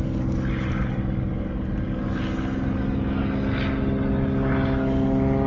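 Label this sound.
airplane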